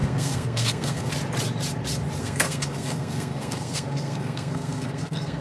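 Hands rubbing and pressing masking tape down along a surfboard's rail: a quick, uneven series of faint scuffing strokes over a low steady hum.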